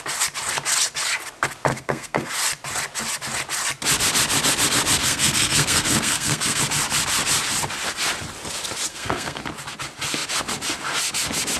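Oiled leather knife sheath being worked by hand: a few separate brush strokes at first, then a cloth rubbing and buffing the leather in fast, even strokes, about five a second. One sharp tick about three-quarters of the way through.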